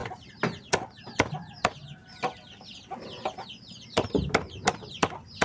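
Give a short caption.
Machete chopping a banana-tree corm in an enamel basin.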